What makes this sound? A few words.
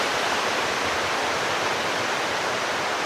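water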